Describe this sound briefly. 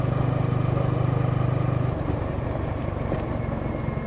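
Yamaha XSR 155's single-cylinder engine and exhaust running under way.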